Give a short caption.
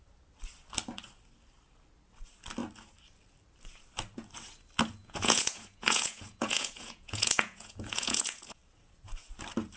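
White slime being squeezed, stretched and folded by hand, giving irregular sticky clicks and pops. They come thicker and louder in the later part.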